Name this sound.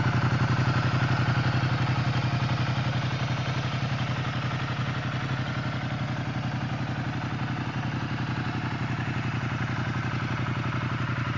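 motorcycle engine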